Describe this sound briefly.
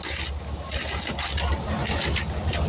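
Newspaper masking and painter's tape being peeled off a truck fender and crumpled by hand: irregular crackling and tearing, with a low rumble underneath.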